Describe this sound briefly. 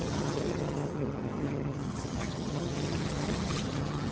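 Segway personal transporter running under a rider, its drive motors whining faintly and wavering up and down in pitch as it turns, over a steady rush of wind on the microphone.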